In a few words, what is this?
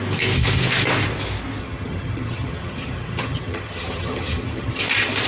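paper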